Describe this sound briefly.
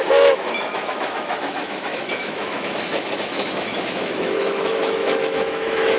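Soo Line 1003, a 2-8-2 Mikado steam locomotive, blowing its steam whistle for a grade crossing in the long, long, short, long pattern.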